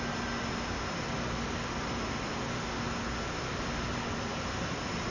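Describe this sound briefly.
Steady machine-shop din from a robot-loaded CNC lathe and the machines around it: a continuous mechanical hum with thin steady whining tones and a low tone pulsing on and off in a regular rhythm.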